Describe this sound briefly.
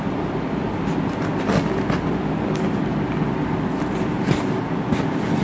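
Cardboard shipping box being handled and turned over, with a few light knocks and scrapes over a steady low background hum.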